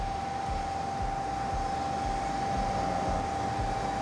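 Steady whirring machinery noise with a constant mid-pitched whine, from a fan, pump or similar machine running in the workshop.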